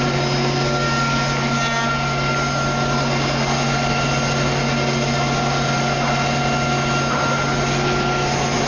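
Rotary automatic-tool-change CNC router running, routing curved wooden door parts: a steady spindle whine over a constant motor hum.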